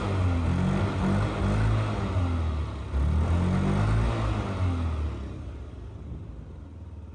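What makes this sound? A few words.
scooter engine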